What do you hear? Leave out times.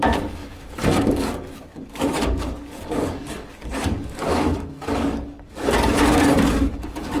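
A metal scoop scraping ash and soot out of the steel firebox of a wood-fired hot tub stove.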